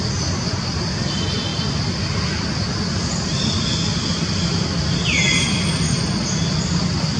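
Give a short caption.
Outdoor woodland ambience: a steady low rumble and a constant high drone.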